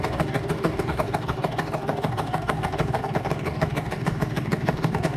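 Aprilia RS50's 50cc two-stroke single idling with a steady, rapid pulsing beat, while oil still spits out of its exhaust, which the owner takes for oil left in the exhaust.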